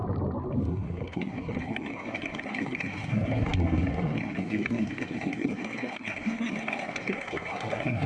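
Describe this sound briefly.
Underwater recording of scuba divers breathing through their regulators.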